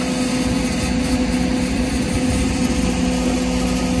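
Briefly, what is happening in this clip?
Cat 308 CR mini excavator's diesel engine running with a steady hydraulic hum as the boom lifts and swings a wooden piling.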